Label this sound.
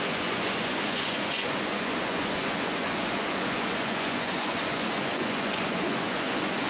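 river water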